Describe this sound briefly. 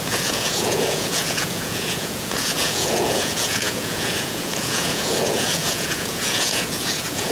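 Crochet hook and yarn rustling and scraping softly as single crochet stitches are worked.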